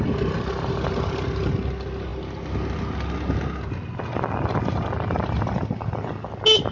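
Motorcycle engine running on the move, with two short horn beeps near the end.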